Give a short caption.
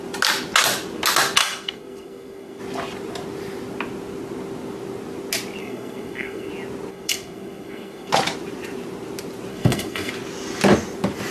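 Tennis racquet stringing machine at work.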